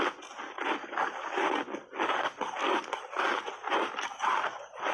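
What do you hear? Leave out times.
Close-miked chewing of a mouthful of ice chunks with frozen mixed berries and matcha powder.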